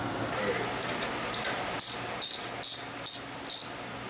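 Ratchet wrench being worked on a rear brake caliper bolt: five short bursts of clicking, about two a second, in the second half, over a steady low hum.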